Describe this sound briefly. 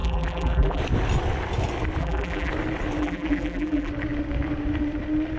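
Dual-motor Kaabo Mantis 10 Pro electric scooter riding over a gravel trail: tyres rolling and crunching on loose gravel with wind on the microphone.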